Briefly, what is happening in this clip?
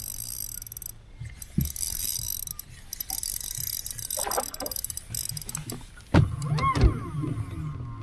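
Fishing reel winding in line in short spells of whirring, as a jerkbait is worked.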